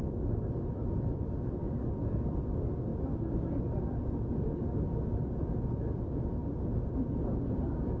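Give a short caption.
Running sound of a JR Shikoku 7000 series electric train with Hitachi GTO-VVVF control, heard from inside the car: a steady rumble of wheels and running gear under a faint steady hum, holding even with no rise or fall in pitch.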